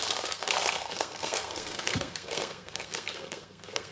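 Plastic tortilla packet crinkling and rustling in irregular crackles as hands pull and twist at it, the packet refusing to open.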